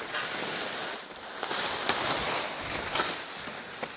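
Plastic and tarp sheeting rustling and crackling as it is dragged out of dry soil, with shovel scrapes in the dirt and a few short sharp crackles.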